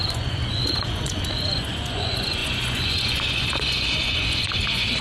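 Cooking oil poured in a stream from a pouch into an empty aluminium karahi, a soft pour, under crickets chirping in short repeated trills. A few faint clicks come near the end.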